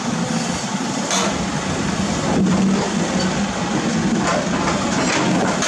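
Cat 320D excavator's diesel engine running under load, with several knocks and scrapes of the steel bucket against broken concrete slabs and rubble.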